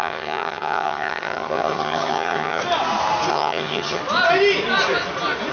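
Players and coaches shouting and calling out during a football match, several voices overlapping.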